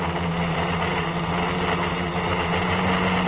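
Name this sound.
quadcopter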